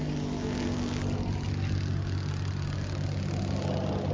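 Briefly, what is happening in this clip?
Car engine running at a steady idle, heard from inside the car.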